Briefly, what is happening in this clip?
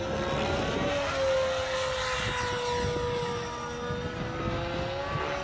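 Nitro-powered radio-controlled helicopter (SAB Goblin Black Nitro) in flight: its glow engine and rotors run at a steady high note that wavers slightly in pitch.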